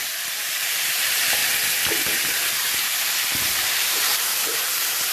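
Diced potatoes, onion, peas and green chillies frying in hot mustard oil in a metal kadai, freshly added and sizzling steadily. A metal spoon stirs and knocks against the pan a few times.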